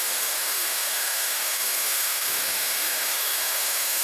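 Dyson Airwrap hair styler blowing air steadily while drying wet hair through a brush attachment: an even rushing hiss with a faint high motor whine.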